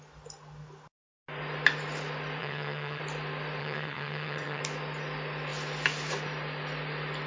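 A pan of thickened sauce with pork and broccoli simmering with faint ticking pops. After a brief dropout comes a steadier, louder humming rush with two sharp clinks of a utensil against a plate as the dish is served, the first louder.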